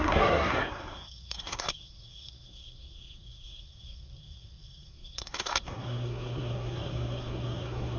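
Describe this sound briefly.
Tractor engine running steadily.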